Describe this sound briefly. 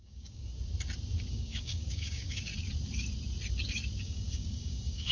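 Knife cutting a catfish fillet down along the ribs, making faint scattered clicks and scratches of the blade on bone and skin.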